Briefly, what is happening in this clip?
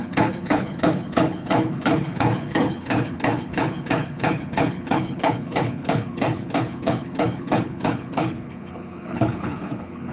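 Volvo tracked excavator on broken rock.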